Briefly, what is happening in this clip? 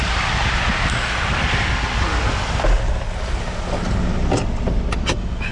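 Mazda Miata driven with the top down on a wet road: wind buffeting the microphone and road and tyre noise.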